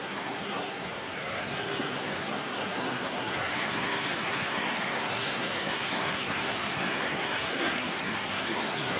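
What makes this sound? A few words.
river rapids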